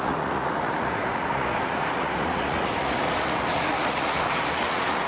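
Train of ballast hopper wagons rolling past with a steady rumble, growing louder toward the end as the pair of BB 69000 diesel-electric locomotives pushing it draws near.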